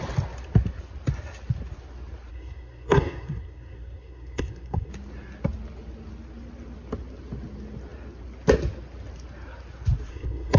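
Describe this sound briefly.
Small axe splitting firewood rounds.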